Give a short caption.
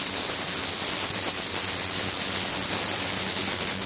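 Ultrasonic cleaning tank running steadily, with a constant hiss of agitated, cavitating water. Under it runs a low hum, and over it thin, steady high-pitched tones.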